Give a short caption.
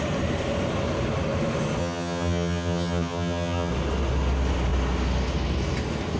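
A moving coach's engine and road noise heard from inside the cab: a steady rumble with a faint steady tone.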